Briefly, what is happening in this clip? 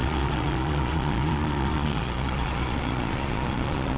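Rusi 250 motorcycle engine running on the move, its note shifting lower and higher several times as the speed changes, over a steady rush of wind and road noise.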